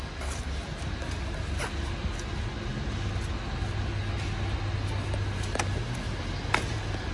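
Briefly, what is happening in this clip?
A car engine running with a deep, steady low rumble that grows louder, with a few faint clicks.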